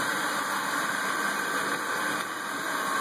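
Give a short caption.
CNC-converted Grizzly G4002 metal lathe running steadily with its spindle turning: an even machine hum with a faint whine.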